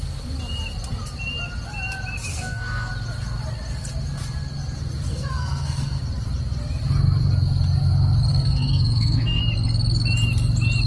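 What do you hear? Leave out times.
Countryside ambience: a steady high insect drone, with short chirps repeating in runs of three or four.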